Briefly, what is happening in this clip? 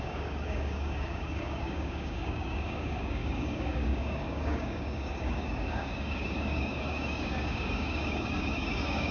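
Class 707 electric multiple unit pulling into the platform and slowing to a stop, with a high electric traction-motor whine over steady wheel and rail noise.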